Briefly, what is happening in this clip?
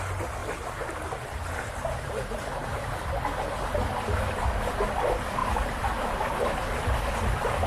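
Steady trickling of running water, with a low fluctuating rumble underneath.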